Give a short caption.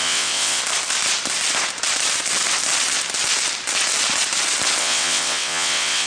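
Hand-held Knetter King crackling fountain stick burning, a continuous dense crackle as it sprays sparks.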